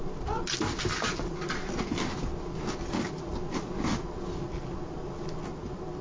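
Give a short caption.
A cat scrabbling at and leaning on a cardboard box.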